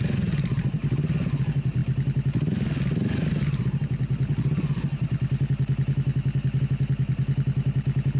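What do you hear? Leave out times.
Honda CB500F's parallel-twin engine breathing through a Mivv GP exhaust with the dB killer removed.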